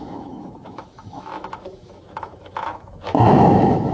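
A loud rush of breath across the microphone a little past three seconds in. Before it come faint clicks and creaks from a PVC discharge pipe being turned by hand into a water heater's relief valve.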